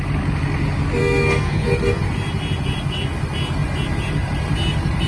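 Pickup truck's engine and exhaust running with a steady low rumble as it creeps along in traffic. A car horn sounds briefly about a second in, and a quick high beeping repeats through the middle.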